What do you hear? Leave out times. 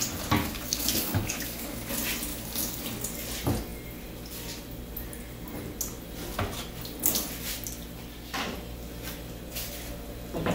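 Kitchen tap running into a stainless steel sink as a glass refrigerator shelf is rinsed, with a few light knocks.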